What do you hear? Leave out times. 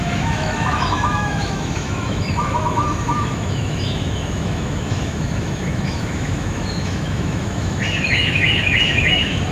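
Early-morning birds calling in short, repeated trilled phrases.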